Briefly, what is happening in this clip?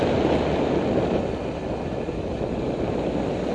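Wind rushing over the microphone of a Honda CBF600 motorcycle on the move, with a faint low hum from its inline-four engine underneath.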